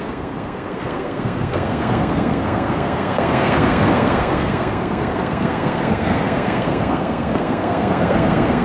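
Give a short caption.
Ocean surf.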